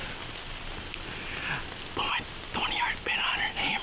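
A man whispering excitedly, mostly in the second half, after a pause with a single small click about a second in.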